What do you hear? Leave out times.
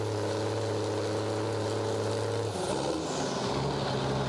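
Ford 9600 tractor's turbocharged six-cylinder diesel working hard under load as it drags a weight-transfer pulling sled, a steady engine note throughout.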